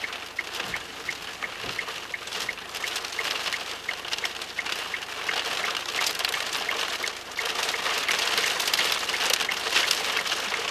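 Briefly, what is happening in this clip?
Rain hitting a car's windscreen, heard from inside the car: a dense steady hiss made of many separate drop hits.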